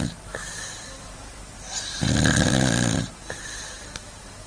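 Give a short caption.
A sleeping man snoring.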